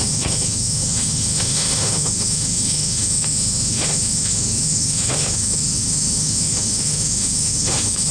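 Gloved hands handling a shade net and plastic sheeting at the base of a vinyl greenhouse: faint scattered rustles and scrapes over a steady low hum and high hiss, with one sharp tap under half a second in.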